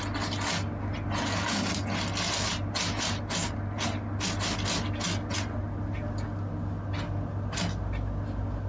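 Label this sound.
monitor lizard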